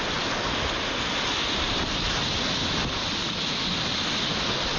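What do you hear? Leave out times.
Whitewater rapids rushing and splashing around a kayak, with wind buffeting the action camera's microphone.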